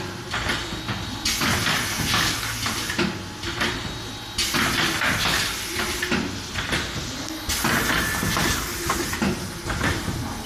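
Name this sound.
capsule filling machine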